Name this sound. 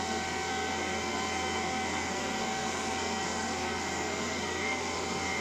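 hand dryer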